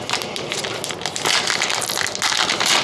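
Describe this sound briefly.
Foil trading-card pack wrapper being crinkled and torn open by hand: an irregular run of sharp crackles, with the cards inside rustling as they are drawn out.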